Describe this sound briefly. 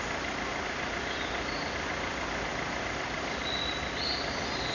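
Steady background rumble of road traffic.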